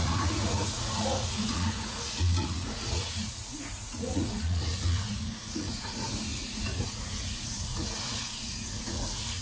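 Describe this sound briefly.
Potato fries sizzling steadily in hot ghee in a wok while a wire skimmer stirs and lifts them out half-fried.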